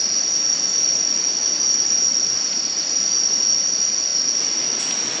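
Chorus of night insects in the rainforest: a steady high-pitched drone that holds without a break.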